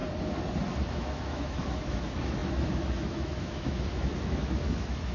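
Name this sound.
electric train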